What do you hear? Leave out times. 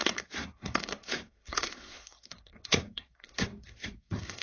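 Hands squeezing, stretching and folding a large mass of glossy slime mixed with clay, giving dense clicking and crackling sounds.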